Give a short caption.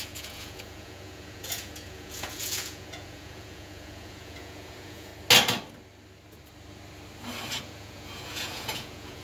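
Metal baking pans being slid onto and set down on a wire oven rack: a series of scrapes and clatters.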